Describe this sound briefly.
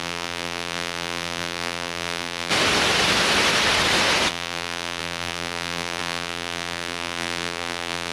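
The Johanneswasserfall, a tall mountain waterfall, rushing as a steady wash of falling water that slowly grows louder.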